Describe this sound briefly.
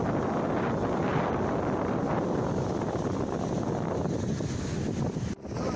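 Strong wind buffeting the phone's microphone over surf breaking and washing against a pier wall.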